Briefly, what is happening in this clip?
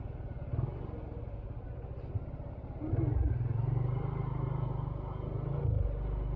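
Motorcycle engine running as the bike rolls slowly along.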